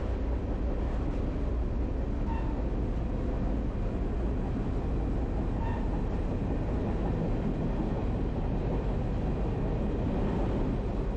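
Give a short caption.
Freight train rolling along the rails: a steady, loud, low rumble that goes on without let-up.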